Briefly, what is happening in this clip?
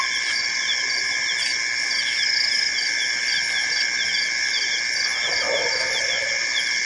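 Night chorus of frogs and insects at a waterhole.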